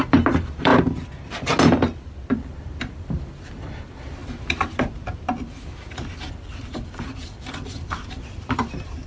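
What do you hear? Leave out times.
Clicks, taps and scrapes of a Record No. 5 hand plane's steel and iron parts being taken apart, with a screwdriver turning out a screw.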